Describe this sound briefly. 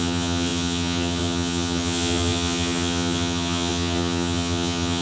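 Dodge Ram's Cummins inline-six turbo-diesel held at high revs for a burnout, the rear wheel spinning on the pavement.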